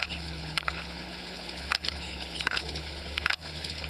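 Jeep engine running steadily, heard from inside the cab as it drives over rough ground, with scattered sharp clicks and knocks throughout.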